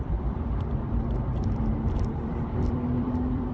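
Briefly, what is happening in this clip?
Porsche 911S flat-six engine and road rumble heard from inside the car, loud and steady.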